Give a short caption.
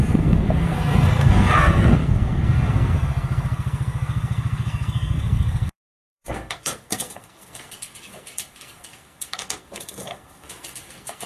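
A Honda Foreman ATV engine running under way, with wind buffeting the microphone, while the old drum brakes are tested.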